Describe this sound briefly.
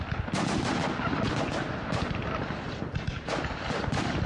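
Aerial fireworks display.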